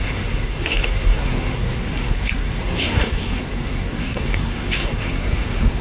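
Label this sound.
wooden spoon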